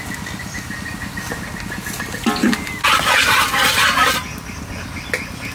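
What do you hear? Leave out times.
A metal spatula scraping and scooping fried rice on a metal tray.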